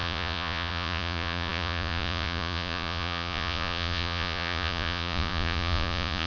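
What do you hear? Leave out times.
Pond fountain jets splashing steadily onto the water, a continuous rain-like hiss with a low rumble underneath.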